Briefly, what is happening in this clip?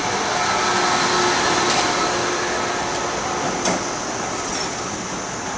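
Toshiba electric multiple unit pulling out of a station.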